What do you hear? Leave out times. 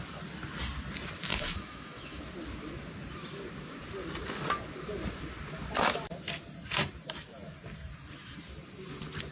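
A hoe chopping into dry, clod-filled soil in sharp strikes at irregular intervals, over a steady high buzz of insects.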